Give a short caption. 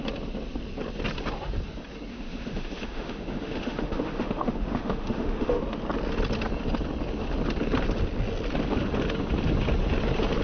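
Wind rushing over the microphone while an electric mountain bike rattles over rough trail: a constant loud rumble broken by many small knocks.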